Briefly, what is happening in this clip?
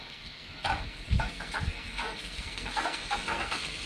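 Rain falling in a sunshower.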